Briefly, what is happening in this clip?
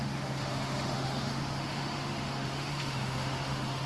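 Mercedes-Benz Unimog truck's diesel engine working hard as the truck drives through mud and climbs a steep bank: a steady engine drone.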